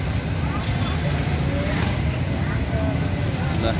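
Street traffic: motorcycle and other vehicle engines running in a steady low rumble, with faint voices in the background.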